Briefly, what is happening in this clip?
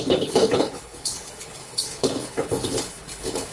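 Metal tongs gripping a wad of white towel rub and scrape oil around the inside of a hot carbon steel wok, in uneven strokes with occasional metallic clinks of the tongs against the pan: oil being spread over the surface to season the wok.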